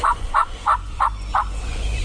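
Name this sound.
turkey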